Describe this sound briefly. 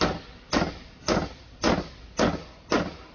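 A hammer nailing rough-sawn slab boards.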